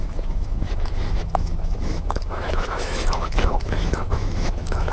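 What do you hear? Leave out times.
Honda CB125R's single-cylinder engine running at low road speed, a steady low hum heard muffled through a cheap lavalier microphone, with scattered clicks and crackle from the mic.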